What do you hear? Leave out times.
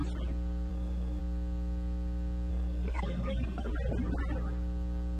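Steady electrical mains hum, a buzz made of many stacked steady tones. Three short stretches of fainter, irregular sound come through it.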